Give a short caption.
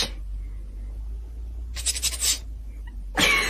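Cat meowing loudly and repeatedly.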